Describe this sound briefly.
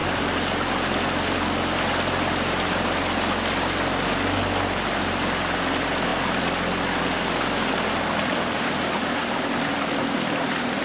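A small boat's motor running steadily at low speed: a low hum under a constant rushing hiss of water and wind.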